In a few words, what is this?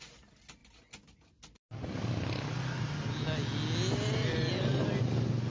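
vehicle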